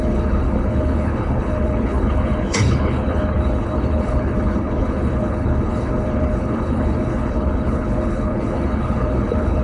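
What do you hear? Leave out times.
Electrical switchgear and inverter.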